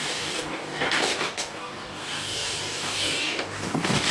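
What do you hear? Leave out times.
Plastic fish bags rustling and crinkling as they are handled, with scattered clicks and knocks.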